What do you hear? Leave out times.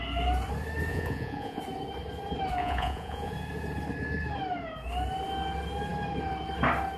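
Grapple truck's diesel engine and hydraulic boom system running, a steady whine over the engine drone that dips in pitch and recovers several times as the knuckle boom and claw are worked.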